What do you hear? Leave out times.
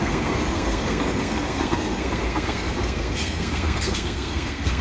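Freight train's boxcars and tank cars rolling past close by: a steady rumble of steel wheels on rail, with scattered clicks and clanks as the wheels pass over the track.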